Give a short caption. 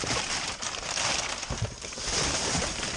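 Plastic bin bags and cardboard boxes crinkling and rustling as rubbish is rummaged through inside a plastic wheelie bin. The rustling comes and goes, with a few sharp knocks.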